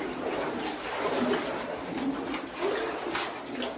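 Water sloshing and splashing around someone's legs as they wade through a flooded mine tunnel, with short low hollow tones and a few sharp splashes in the enclosed passage.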